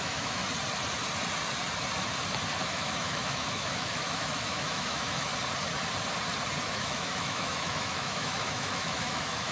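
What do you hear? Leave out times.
Mountain creek rushing over small rock ledges and cascades.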